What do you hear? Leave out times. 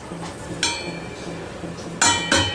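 Stainless steel plate knocked against the rim of a steel bowl to tip spice powders off it: several light metallic clinks, each ringing briefly.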